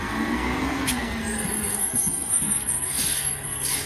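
Rear-loading garbage truck driving on a wet road, its engine running steadily over tyre noise. Near the end there are two short air-brake hisses.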